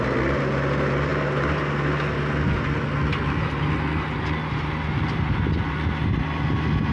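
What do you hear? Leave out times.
Compact tractor's diesel engine running steadily while pulling a tine cultivator through dry soil.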